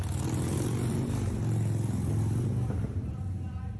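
Motor vehicle engine running loudly close by: a steady low hum under a broad rush that eases off near the end.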